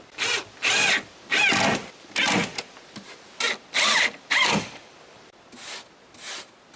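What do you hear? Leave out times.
Paintbrush rubbing a dark finish onto a wooden cabinet.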